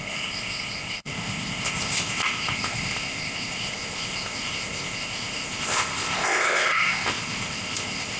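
Steady night chorus of crickets chirping in pulsing trills. A sharp click about a third of the way in, and a brief crackling rustle near the end as the charred grilled rabbit is pulled apart off the metal grill rack.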